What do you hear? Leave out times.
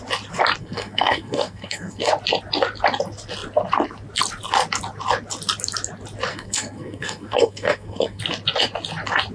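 Close-miked eating.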